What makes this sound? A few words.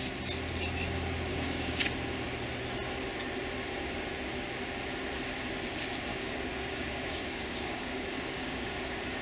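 razor blade scraping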